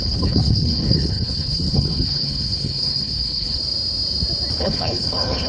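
Insects droning steadily at one high pitch, over a low rumble of wind on the microphone.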